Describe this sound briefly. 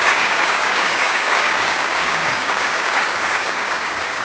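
Theatre audience applauding. The clapping starts suddenly at its loudest and slowly dies away.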